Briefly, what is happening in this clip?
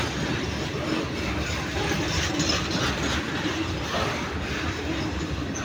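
Freight train of covered hopper wagons rolling past close by: the steady rumble of steel wheels on rail, with scattered clacks as the wheels cross rail joints.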